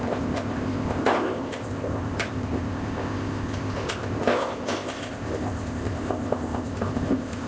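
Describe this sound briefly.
Heavy slag-handling machinery running with a steady low engine hum.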